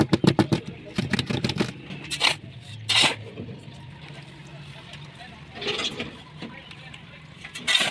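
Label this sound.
shovel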